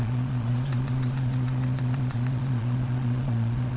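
Electric spark igniter of a propane fire pit ticking rapidly, about seven clicks a second for a second and a half starting about a second in, without the gas catching. Under it run a steady low hum and a constant high thin tone.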